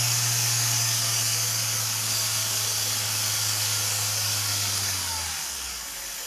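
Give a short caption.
2011 Hyundai i20 engine idling.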